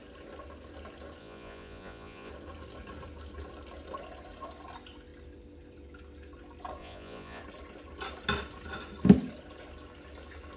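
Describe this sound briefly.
Dishwashing at a stainless steel kitchen sink: quiet running tap water.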